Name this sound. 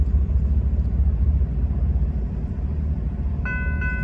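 crossing bell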